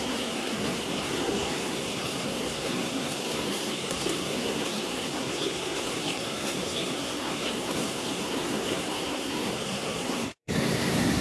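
Steady outdoor background hiss with faint, scattered bird chirps. Near the end the sound drops out for a moment and returns a little louder, with a few light clicks.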